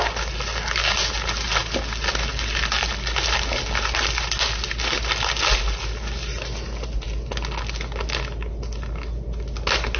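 Bubble wrap and a clear plastic bag crinkling as they are handled and pulled open by hand, in quick irregular crackles, with a quieter, sparser stretch about six and a half seconds in.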